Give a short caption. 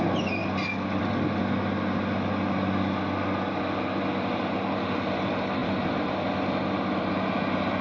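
Tata Hitachi 110 crawler excavator's diesel engine running steadily under hydraulic load as the machine climbs onto a trailer and works its boom.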